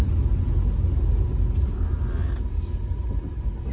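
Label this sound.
car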